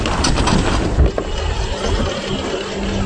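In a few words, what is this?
RC car tyres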